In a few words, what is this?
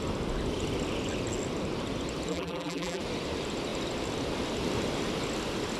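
surf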